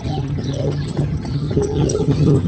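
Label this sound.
voice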